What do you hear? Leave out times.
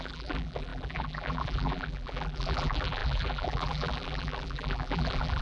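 Water splashing and lapping against a moving stand-up paddleboard on choppy sea.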